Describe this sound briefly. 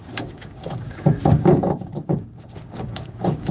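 Irregular knocks, clicks and rustling of someone moving about in a truck cab and handling metal parts on the cab floor.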